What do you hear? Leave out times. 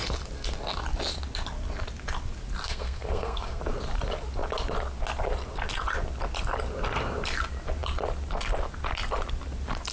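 Close-miked eating: biting into and chewing pieces of chicken in spicy red curry, with many short, wet mouth clicks and smacks at an irregular pace.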